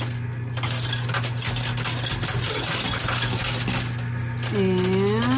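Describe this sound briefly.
Coins clinking and clattering in a coin pusher machine as they are shoved along and drop off the shelf, over a steady low machine hum.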